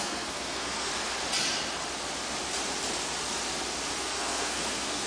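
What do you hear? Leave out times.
Rough sea surging against and washing over the steel deck of a jack-up drilling rig: a loud, steady rush of churning water, with a few brief louder splashes.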